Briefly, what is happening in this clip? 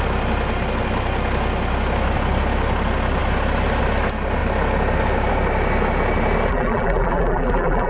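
Cummins 8.3L diesel engine of a grain truck running, driving the PTO hydraulic pump as the twin-cylinder hoist raises the grain bed.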